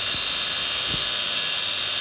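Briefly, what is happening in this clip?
Belt grinder running with a steel saw-blade blank held against the abrasive belt: a steady, high-pitched grinding hiss.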